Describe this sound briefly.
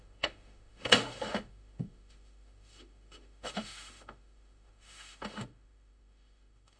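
Plastic food-storage containers knocking and clattering against glass refrigerator shelves as they are handled, in a string of sharp knocks and rustles over a low steady hum.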